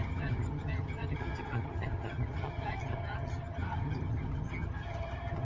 bernhard-nocht str 16 to the antipodes
movement and inadvertant sound collusion
Deutschland, European Union